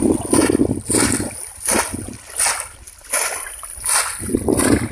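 Shallow water splashing as two people wade and thrust bamboo polo fish traps down into it, one splash about every three quarters of a second.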